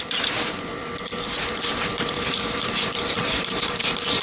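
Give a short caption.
Small Torx T10 screwdriver turning machine screws into a plastic 3D-printer extruder fan shroud, with scattered light clicks and ticks from the driver and the plastic parts being handled. A faint steady hum runs underneath.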